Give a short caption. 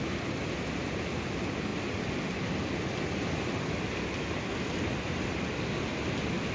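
Muddy floodwater of a rain-swollen hill stream rushing past in a loud, steady torrent.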